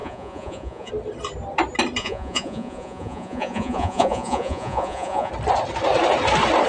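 Metal clinks and knocks of a wrench working the wheel nuts on a dump truck's rear dual wheel, over a steady low hum. A louder rushing noise builds over the last couple of seconds.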